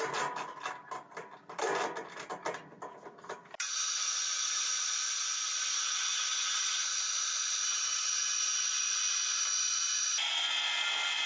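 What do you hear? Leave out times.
Metal lathe turning a metal workpiece: a steady spindle and motor whine with the hiss of the cutting tool.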